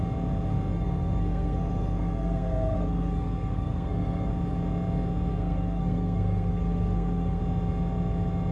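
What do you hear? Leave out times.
Electric locomotive standing after a PZB forced brake stop, heard inside the cab as a steady machine hum with several constant tones.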